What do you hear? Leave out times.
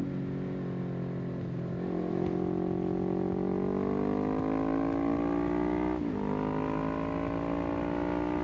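1993 Suzuki GS500E's air-cooled parallel-twin engine, loud through a Takkoni slip-on exhaust with the dB-killer removed, heard from the rider's seat while riding. The pitch climbs in each gear and drops at every upshift, several times over.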